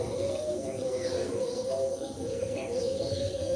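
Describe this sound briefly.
Small birds chirping in the rice fields, over a long, slowly wavering drawn-out tone and a steady low rumble.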